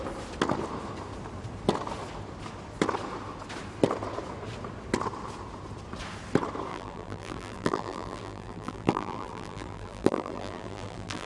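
Tennis racket striking the ball in a long baseline rally, about ten sharp hits, roughly one a second, over a low crowd hum.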